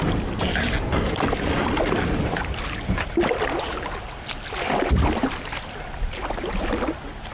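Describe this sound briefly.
Kayak being paddled on a river: irregular splashes from the paddle blades dipping into the water, over the steady wash of water along the hull.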